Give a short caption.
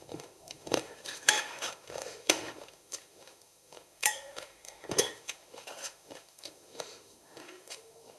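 Close-miked chewing of a mouthful of crunchy chatpate, a mix of dry instant noodles, peas and onion, with irregular sharp crunches throughout.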